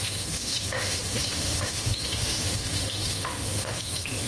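Ginger strips sizzling in hot oil in a wok, stirred with a metal spatula that taps and scrapes against the pan a few times.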